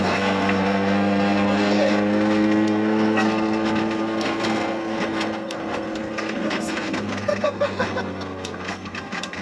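Suzuki Jimny 1300 16-valve rally car's engine heard from inside the cabin, pulling hard at a steady pitch, then easing off about seven seconds in. Clicks and knocks from the car over the rough track sound over it.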